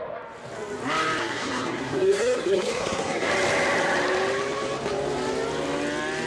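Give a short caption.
GP2 race cars' 4-litre V8 engines at speed, several engine notes overlapping, pitch climbing through upshifts and falling on downshifts and lifts.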